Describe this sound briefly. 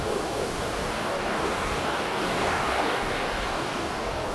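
Ocean waves breaking and washing up a sandy beach.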